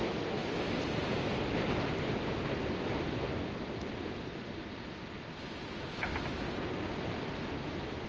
Storm Outside Metal-Framed Window
This is a field recording of a storm howling beyond the large metal window of a five storey building.
wind, window